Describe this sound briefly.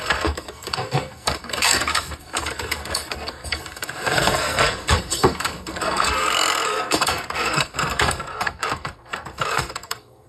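Irregular clicks, knocks and rattles of plastic parts as an Epson L3150 inkjet printer is taken apart by hand and with a screwdriver, its ink tank unit being freed from the body.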